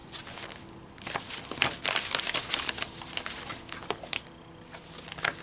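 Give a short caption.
Paper pages and card tags of a handmade junk journal being turned and handled: irregular bursts of crisp paper rustling and crinkling.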